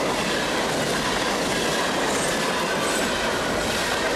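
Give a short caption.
Norfolk Southern freight train of bathtub gondola cars rolling past at close range: a loud, steady rush of steel wheels on rail with scattered clicks.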